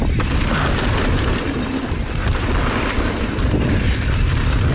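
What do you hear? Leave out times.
Wind buffeting the camera microphone as a mountain bike runs fast downhill on a dirt trail, with tyre rumble and small knocks and rattles from the bike over bumps.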